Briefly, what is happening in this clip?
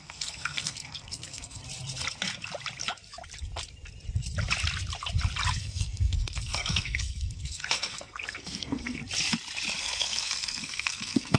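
Small jilebi (tilapia) fish being rinsed by hand in water: water sloshing, splashing and trickling in surges as the fish are rubbed and turned.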